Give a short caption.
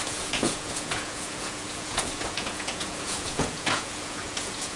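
Irregular sharp clicks and light taps from a basenji moving about and pawing at a stuffed toy, its claws striking a cowhide rug. A faint steady hum lies under them.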